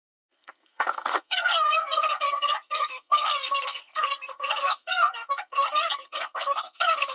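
A voice pitched up very high, in quick syllable-like bursts with no deep tones, like a sped-up voice effect. It starts about half a second in and stops just before the end.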